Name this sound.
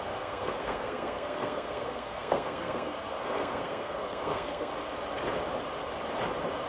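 washing machine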